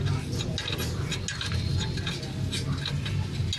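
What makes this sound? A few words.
ratchet wrench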